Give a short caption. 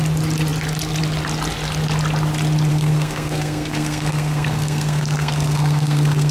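Water pouring and trickling.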